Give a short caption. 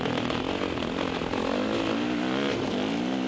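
Dirt bike engine running under way on a gravel trail, its note climbing and dropping again and again as the throttle is worked and gears change. A steady rush of wind and tyre noise runs under it.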